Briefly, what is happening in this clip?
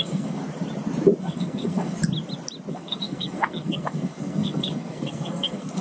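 Newly hatched mallard ducklings peeping from the nest under the hen: many short, high peeps in quick runs throughout, some sliding in pitch, over steady low background noise.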